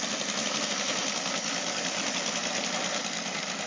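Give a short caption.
Saito FG-60R3 three-cylinder 60cc petrol radial engine of a large model plane running at low throttle while it taxis, its pitch shifting up and down.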